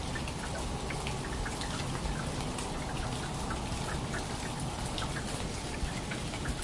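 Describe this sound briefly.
Steady rain falling on rainforest foliage, with many close drops striking leaves one by one over the even hiss of the downpour.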